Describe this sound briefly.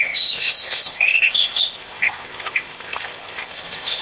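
Small songbirds singing in quick, closely packed runs of harsh chirps, trills and rapid repeated notes.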